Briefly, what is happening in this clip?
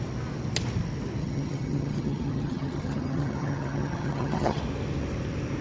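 Steady low outdoor rumble.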